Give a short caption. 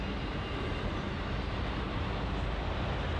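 Long freight train of autorack cars rolling past: a loud, steady rumble of steel wheels on the rails.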